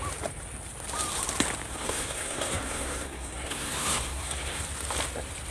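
Rustling and sloshing through wet grass and mud, with a steady high insect drone and a few faint bird chirps.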